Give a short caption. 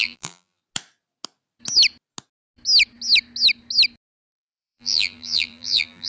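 Domestic chicken chick peeping loudly: short high peeps that slide downward, given in quick runs of several with brief pauses, and sharp clicks in between.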